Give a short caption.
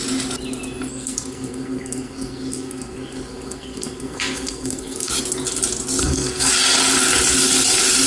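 Butter melting with brown sugar and honey in a stainless steel saucepan, sizzling faintly over a steady low hum.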